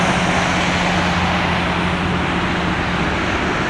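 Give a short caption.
Steady roar of road traffic.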